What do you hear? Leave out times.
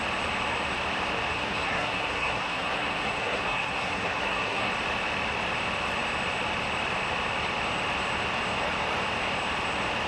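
Boat engine running steadily: a continuous drone with a steady high-pitched whine over it.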